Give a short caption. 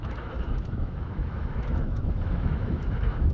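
Wind buffeting the microphone of a camera riding on a mountain bike at speed down dirt singletrack. Under it are tyre rumble and frequent clattering knocks as the bike jolts over the trail.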